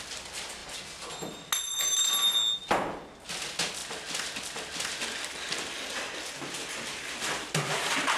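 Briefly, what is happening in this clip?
Newspaper rustling, crumpling and tearing as a newspaper-wrapped box is handled and its paper stuffing pulled out, dense crackling throughout.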